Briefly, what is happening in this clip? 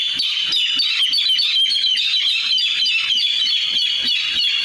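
Barred rail calls: a continuous, rapid run of high, closely packed notes. The sound is loud throughout.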